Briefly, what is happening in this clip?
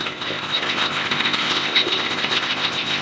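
Roller coaster rattling along its track.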